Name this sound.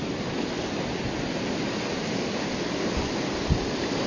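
sea waves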